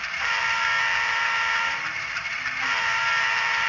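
Horn of a sound-equipped Bowser model GE U25B diesel locomotive playing through its onboard speaker. There are two blasts: the first lasts about a second and a half, and the second starts about halfway through and is held.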